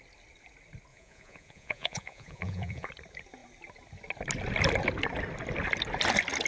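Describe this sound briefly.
Scuba regulator exhaust underwater.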